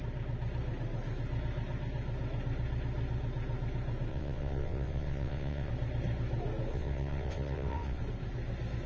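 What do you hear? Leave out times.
Tractor engine running steadily at close range while its front loader works.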